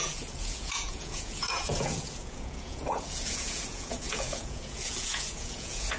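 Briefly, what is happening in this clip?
Light kitchen handling noises.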